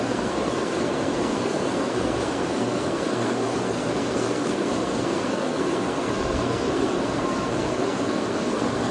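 Tokaido Shinkansen train running through the station with a steady rushing noise, faint whine above it in places.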